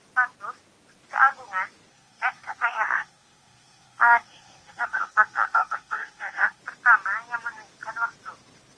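Speech only: a voice talking in short phrases with brief pauses, sounding thin with no low end.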